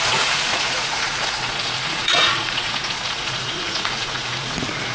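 Chicken and potato pieces sizzling steadily in a pan of oil on the stove, with a spoon knocking sharply against the pan once about two seconds in.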